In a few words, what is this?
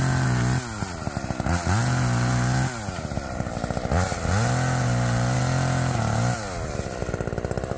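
chainsaw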